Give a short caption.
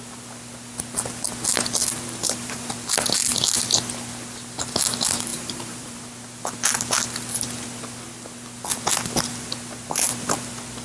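Lop-eared rabbit chewing and gnawing, close up: clusters of quick, crisp crunching clicks broken by short pauses.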